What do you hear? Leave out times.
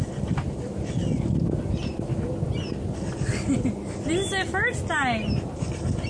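Outdoor waterside ambience.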